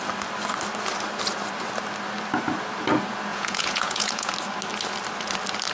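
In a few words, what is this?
plastic bag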